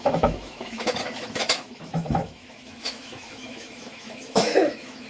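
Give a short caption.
A puppy eating rice from a ceramic bowl: several sharp knocks and clinks of the bowl, irregularly spaced.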